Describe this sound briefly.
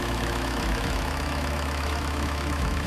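4BT Cummins 3.9-litre inline four-cylinder turbo diesel idling steadily.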